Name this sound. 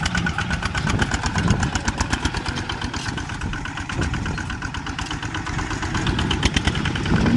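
tractor engine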